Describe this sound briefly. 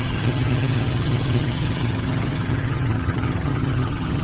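Small motor of a katinting outrigger boat running steadily under way, a constant drone that holds the same pitch throughout.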